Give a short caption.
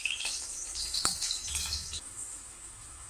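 Garlic cloves frying in a little hot oil in a kadai.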